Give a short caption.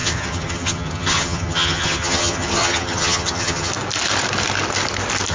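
Thin clear plastic bags crinkling and rustling as they are handled.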